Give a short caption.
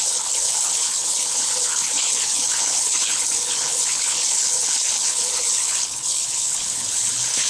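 Tap water running steadily into a sink.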